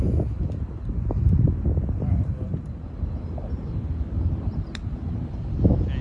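Wind on the microphone, with faint voices and one sharp click about five seconds in.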